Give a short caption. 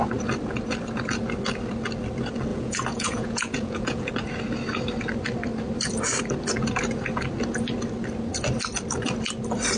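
Close-miked wet chewing, slurping and lip-smacking of spicy braised fish, with many short irregular clicks and some crunching. A low steady hum runs underneath.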